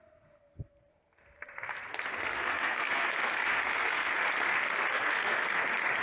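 An audience in an auditorium applauding. The clapping starts about a second in and quickly builds to steady, loud applause that holds to the end.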